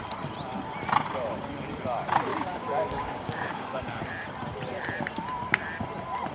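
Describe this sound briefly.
Hoofbeats of a horse cantering across a sand show-jumping arena, mixed with indistinct voices, with a few sharper knocks.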